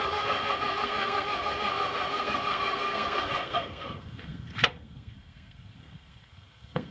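Starter motor cranking the Ford 8N tractor's four-cylinder engine over steadily without it catching. The cranking stops about four seconds in, followed by a single sharp click about a second later.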